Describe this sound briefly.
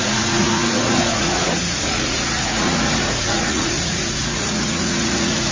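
Pressure washer wand spraying a jet of water onto a rendered wall, a steady hiss that carries on unbroken, with a steady low hum underneath.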